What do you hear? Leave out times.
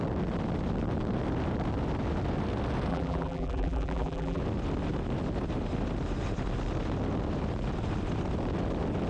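Helicopter in flight: steady engine and rotor noise mixed with wind rushing over the camera microphone.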